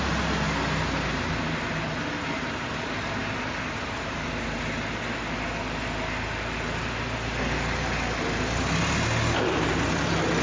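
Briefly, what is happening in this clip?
Old Hyster forklift's engine running as it drives around, engine speed rising and falling several times.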